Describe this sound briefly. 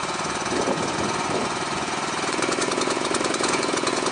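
Honda GX340 11 hp single-cylinder four-stroke petrol engine running without pause.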